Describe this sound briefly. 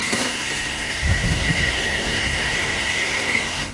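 A small electric motor running with a high whine over a hiss.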